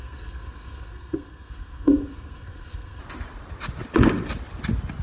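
A couple of soft knocks, then a sharp crack about three and a half seconds in, the loudest, as a tennis ball strikes the batsman on the bat or gloves. It is close enough that he cannot tell whether it hit glove, arm or bat.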